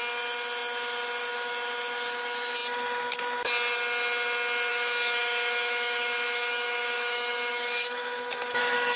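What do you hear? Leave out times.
A woodworking thickness planer running as pallet boards feed through it: a steady machine whine under the rough noise of the cutterhead shaving wood. The sound changes abruptly a few times.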